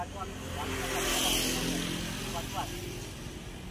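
A motor vehicle passing close by, its engine and road noise swelling to a peak about a second in, then fading away.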